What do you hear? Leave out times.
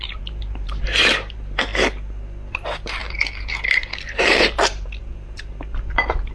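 Close-miked eating sounds of soft beef bone marrow: wet sucking and chewing as the marrow is drawn off a wooden skewer and out of the bone, in irregular bursts.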